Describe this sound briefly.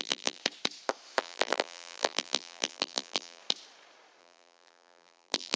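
Super Power Happy Silence World BB49 2001, a 49-shot, 20 mm low-noise angled fireworks cake, firing.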